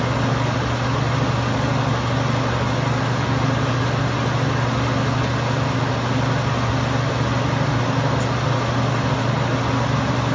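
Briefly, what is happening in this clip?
A steady low mechanical hum, like a fan or air conditioner running.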